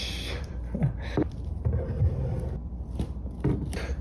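Bottles being handled and set into a cardboard box holder: soft rubbing with a few light knocks of a glass bottle against cardboard and plastic, after a short soft hiss at the start.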